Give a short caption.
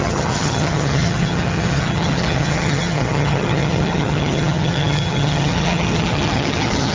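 LNER A3 steam locomotive Flying Scotsman, a three-cylinder Pacific, with its support coach rumbling and clattering over the rail joints as it coasts past.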